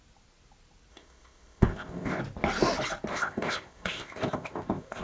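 Metal spoon stirring sticky glue slime in a glass bowl: quick, irregular wet scraping strokes that start suddenly about two seconds in. The slime is being thickened with contact lens solution and baking soda.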